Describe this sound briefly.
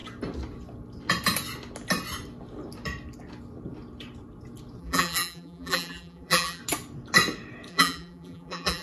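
Metal cutlery clinking and scraping against a dish, in several runs of quick, sharp clinks.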